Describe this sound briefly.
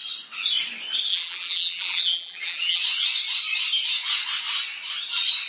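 Small songbirds chirping and twittering, many short high calls overlapping without a break.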